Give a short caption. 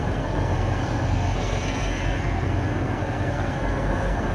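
East Midlands Railway Intercity diesel multiple unit running past at low speed, its underfloor diesel engines giving a steady low rumble with wheel-on-rail noise.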